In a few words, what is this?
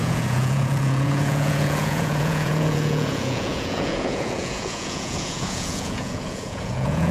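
road traffic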